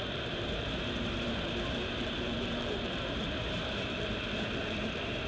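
Gas-turbine engines of a modified pulling tractor running steadily and loudly: a jet-like roar with a steady whistle over it.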